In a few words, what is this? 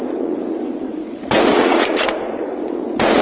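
gunshot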